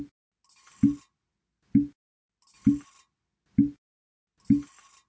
GIRARD Melissa 2020 2021 battement
I created a sound that looks like a heartbeat.
Step by step :
- recording of the sound of the air exhaust from a bottle
- I added a silence to create a regular repetition effect
- Not on purpose I recording the last sound of the bottle, it repeated the same
- sound but muffled, it was interesting so I keep it
- I added the sound of the unfolding store and I speed it up
rhythm, percussion, tempo, heartbeats, loop, drum, grinding, beatting, beat